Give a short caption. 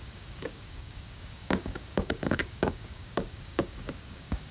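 Light clicks and taps of a plastic toy figure being handled and set down on a hard plastic surface.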